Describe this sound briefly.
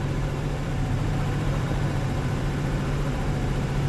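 A heavy vehicle running with a steady low hum.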